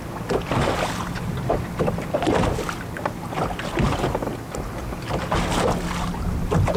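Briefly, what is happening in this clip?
Small waves slapping and knocking irregularly against the hull of a bass boat, over a steady wash of water and light wind.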